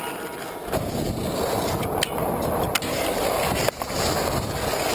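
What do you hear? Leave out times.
Skateboard wheels rolling over rough asphalt, with several sharp clacks of the board against a metal rail and the ground.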